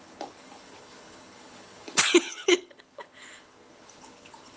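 A brief vocal outburst in two quick parts about two seconds in, with a wavering pitch, over a quiet room.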